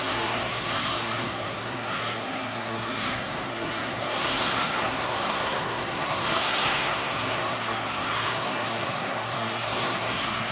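Rice combine harvester running while it cuts and threshes paddy: a steady engine drone under a rushing machinery noise that swells louder twice, about four and six and a half seconds in.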